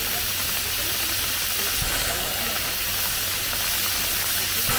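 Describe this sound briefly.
A C11 steam tank locomotive standing and hissing steam steadily, with a few faint knocks.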